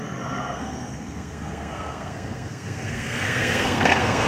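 Airbus A321 jet engines, CFM56 turbofans, droning in the air as a steady rumble with a faint whine. About three seconds in, a louder rush of wind on the microphone rises over it.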